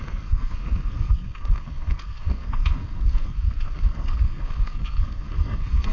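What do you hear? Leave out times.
Mountain bike riding a dirt singletrack: wind buffeting the microphone and a steady rumble of tyres over rough ground, with many sharp rattling clicks from the bike over bumps and a steady high hum.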